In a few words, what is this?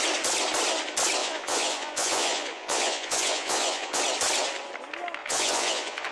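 rifle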